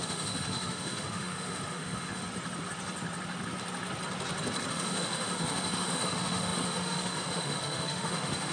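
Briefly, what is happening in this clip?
Metal lathe running steadily while its cutting tool turns down the welded joint on an axle shaft, machining the weld flush.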